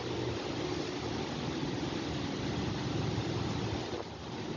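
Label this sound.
thunder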